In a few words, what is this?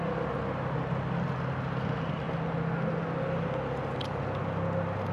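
mechanical hum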